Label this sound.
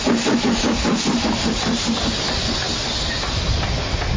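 steam train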